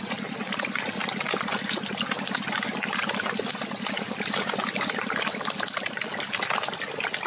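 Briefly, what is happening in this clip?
A crowd of small snakeheads splashing and smacking at the water surface while feeding on a lump of feed: a dense, continuous crackle of tiny splashes.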